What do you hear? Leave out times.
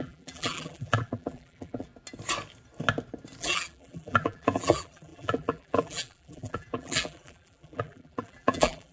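A spoon stirring cauliflower florets through a flour-and-water coating in a stainless steel bowl.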